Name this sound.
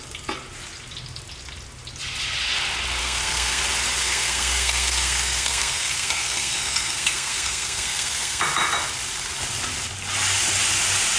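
stir-frying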